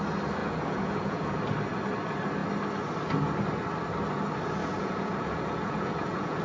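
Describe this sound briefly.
1980 LeBlond Regal Servo Shift engine lathe running under power with a steady mechanical whir from its headstock and feed gearing.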